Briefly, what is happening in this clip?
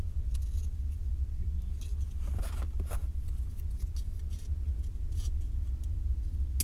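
Pieces of a 3D furniture puzzle being handled and fitted together: scattered light clicks and taps.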